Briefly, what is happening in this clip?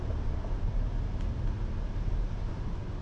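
Low, steady rumble of a car rolling slowly across the wooden plank deck of a covered bridge, heard from inside the cabin.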